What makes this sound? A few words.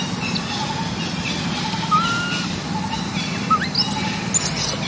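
animal calls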